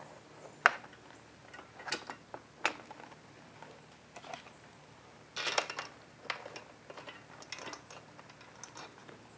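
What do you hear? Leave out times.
Scattered light metal clicks and clinks of bolts, washers and a steel bracket being handled and fitted to a motorcycle rack mount.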